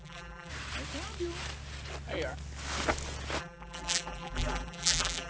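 Cucumber vines rustling, with short irregular knocks and snaps as pickling cucumbers are picked by hand, over a steady low hum. Faint voices come through briefly in the middle.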